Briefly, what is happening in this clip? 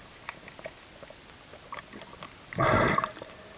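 Water movement and handling noise picked up by a camera filming underwater: a low, irregular rustle broken by a few muffled thumps.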